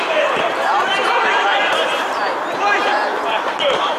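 Players and a few spectators shouting and calling out across an open football pitch, with a sharp thud of the football being struck near the end.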